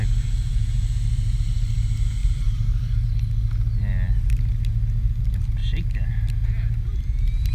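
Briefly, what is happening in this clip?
Small electric RC helicopter (Oxy 3+) in flight.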